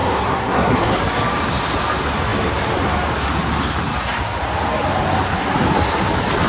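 Electric go-kart driving hard on an indoor track: a faint motor whine over steady tyre and wind noise, with short high squeals now and then as it takes the corners.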